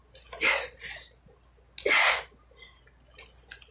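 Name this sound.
breathing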